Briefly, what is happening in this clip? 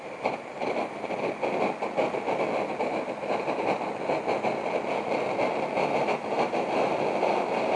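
Copper coil alcohol jet stove burning under a pan of water that is nearing the boil: a steady rushing, crackling noise of the burner and the heating water.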